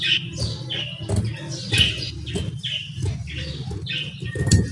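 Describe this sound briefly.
Small birds chirping in the background over a steady low hum.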